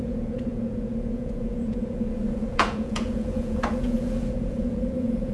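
A steady low hum, with three short clicks between about two and a half and three and a half seconds in.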